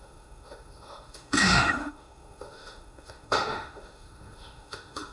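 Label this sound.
handling noise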